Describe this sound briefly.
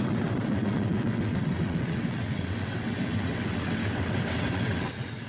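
Loaded coal hopper cars rolling past on steel rails: a steady rumble of wheels on track with rhythmic clicking over rail joints, and brief high wheel squeals several times.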